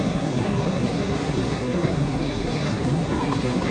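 Steady low background hum of a small room, with a few faint soft clicks.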